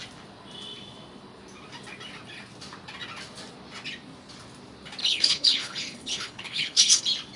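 A cage of small pet parrots, called lovebirds, chirping and squawking. The calls are sparse and soft at first, then become a fast, loud chattering about four and a half seconds in.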